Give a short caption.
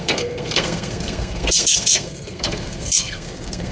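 Small parrots in an aviary giving sharp, high chirps.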